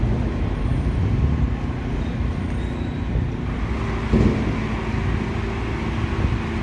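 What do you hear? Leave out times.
Street ambience.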